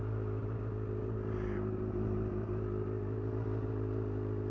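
Honda CBR1000RR Fireblade's inline-four engine idling steadily.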